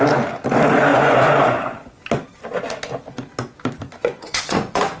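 Immersion blender running in a steel pot of thick walnut sauce, then switched off about two seconds in. After it stops come a series of light clicks and knocks.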